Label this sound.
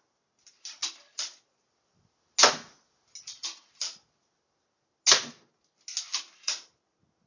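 crossbow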